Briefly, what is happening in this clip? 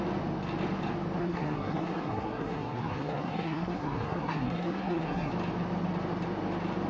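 Vibrating table for casting concrete paver blocks running: a steady, unchanging hum with a dense rattle over it.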